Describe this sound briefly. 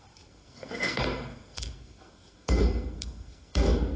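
Hand hammer striking the folded leather belt strap at its forged buckle on a steel anvil: two light taps.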